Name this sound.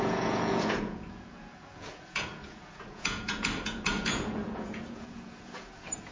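bending machine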